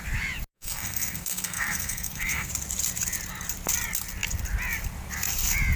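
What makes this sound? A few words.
crow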